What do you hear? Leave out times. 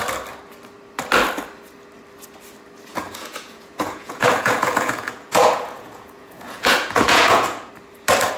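Skateboard on a concrete floor during kickflip attempts.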